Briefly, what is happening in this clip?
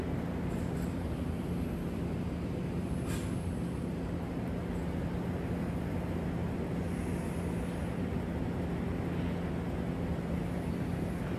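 Honda Gold Wing GL1500's flat-six engine idling steadily as the heavy touring bike is slowly manoeuvred.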